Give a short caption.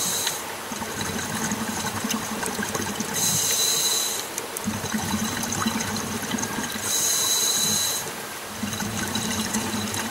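Scuba diver breathing through a regulator, heard underwater: a short hiss with each inhale.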